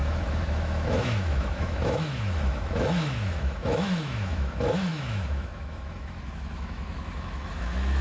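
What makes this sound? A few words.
motorcycle engine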